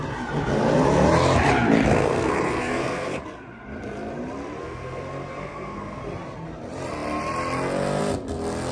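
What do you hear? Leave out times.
Car engine revving up and down over and over with tyres squealing as the car spins donuts.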